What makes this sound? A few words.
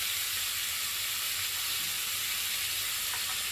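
frying fish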